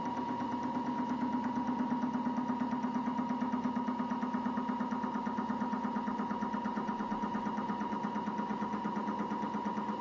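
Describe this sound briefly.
Moore jig borer running, its spindle giving a steady high whine, with the boring head's cutter taking a cut in the lock part's internal radius.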